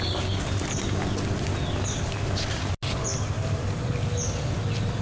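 Small birds chirping: short, high chirps that fall in pitch, repeating roughly once a second over a low outdoor background rumble.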